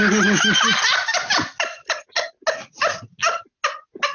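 Hearty male laughter over an online video call. It opens with about a second of long, wavering voiced laughing, then breaks into a run of short laughing bursts about three a second.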